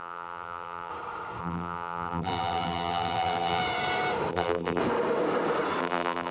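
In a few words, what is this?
train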